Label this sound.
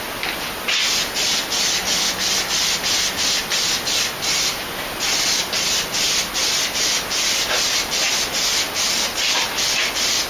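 spray can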